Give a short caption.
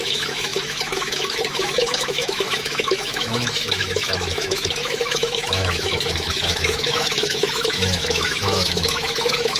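Water pouring steadily into a koi pond from an inflow over the stone edge, a constant splashing.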